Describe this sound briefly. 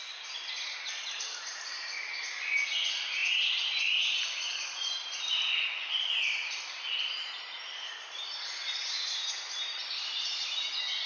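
An early-morning chorus of many small birds chirping and singing at once, a dense overlapping mix of short high notes with some louder swooping phrases.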